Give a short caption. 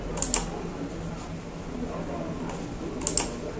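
Sharp computer clicks as the laptop is operated.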